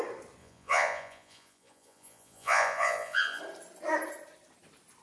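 Dogs barking, about six loud barks spread over a few seconds, two or three of them close together in the middle.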